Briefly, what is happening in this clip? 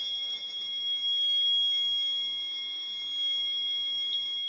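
Fire alarm sounder of a Kidde Aegis suppression release system going off in alarm.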